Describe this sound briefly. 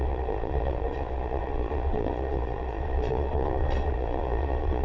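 Tobu 6050 series electric train (motor car MoHa 6169, TM-63 traction motors, resistance control) running along the line: a steady rolling rumble with occasional short knocks from the wheels.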